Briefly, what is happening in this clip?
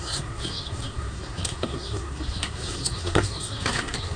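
Small birds chirping over and over in quick, short falling notes, with scattered sharp clicks from small wires and a connector being handled.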